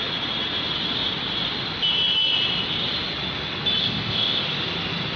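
Metro train running: a steady rushing noise with a high whine that gets suddenly louder about one and a half seconds in and again about three and a half seconds in.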